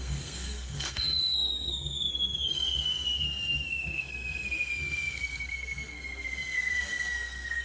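Fireworks castle's spinning wheel burning with a steady hiss of sparks. A sharp bang comes about a second in, then a long whistle that slides slowly and steadily downward in pitch.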